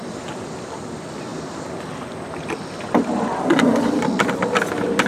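Low, even outdoor background, then a sharp knock about three seconds in, followed by a run of small plastic clicks and rattles as the cap of a plastic water bottle is screwed back on in a canoe.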